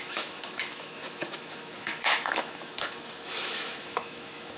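Makeup items and tools being handled and set down on a table: a scattered series of small sharp clicks and knocks, the loudest a little past two seconds in, with a short soft rustle near the middle.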